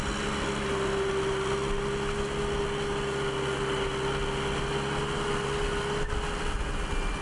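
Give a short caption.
Farm tractor's diesel engine running under load.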